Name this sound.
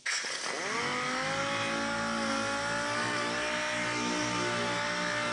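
DA sander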